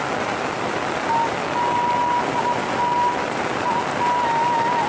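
Heavy rain falling steadily, a dense even hiss of rain on a paved road and leafy plants. A thin, steady high tone comes and goes on top of it from about a second in.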